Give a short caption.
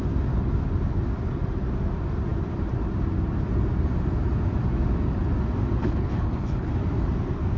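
Car driving along a road: a steady low rumble of engine and tyre noise.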